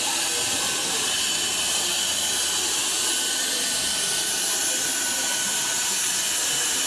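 Suction-cup prize vending machine's vacuum pump running with a steady, loud hiss while its suction head holds a bag of candy and carries it to the prize chute.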